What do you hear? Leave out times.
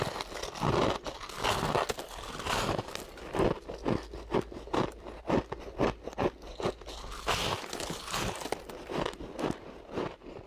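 A person biting off and chewing packed chunks of shaved ice close to the microphone.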